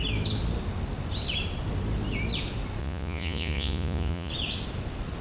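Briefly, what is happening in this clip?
Birds chirping.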